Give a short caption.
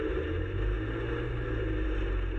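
Ultralight aircraft's pusher engine running steadily as it taxis.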